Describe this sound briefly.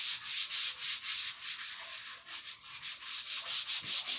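Hand sanding: a sanding pad rubbed back and forth in quick, even strokes along a long rounded beam, a steady scratchy hiss broken by a few short pauses.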